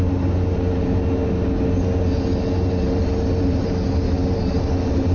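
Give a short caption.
Sherp all-terrain vehicle's engine running steadily under way.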